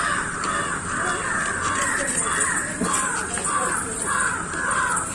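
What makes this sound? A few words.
crow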